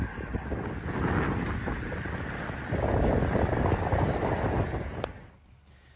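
Wind buffeting the microphone of a camera moving along a road, over a low rumble of road noise. There is a single sharp click near the end, and then the sound drops away suddenly.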